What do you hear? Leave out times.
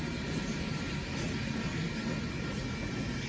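Union Pacific freight train's gravel hopper cars rolling past, a steady loud rumble of steel wheels on rail.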